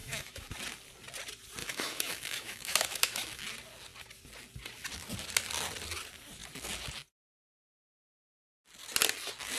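Inflated latex modelling balloon being twisted and handled: faint rubbery rubbing and squeaks, with a few sharper squeaks. The sound drops to dead silence for about two seconds after the middle, then the handling noise resumes.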